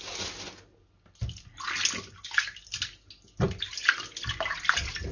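Water splashing and sloshing in a plastic tub as hands work inside a gutted fish, pulling out the last of the guts, in irregular bursts with a brief pause about half a second in.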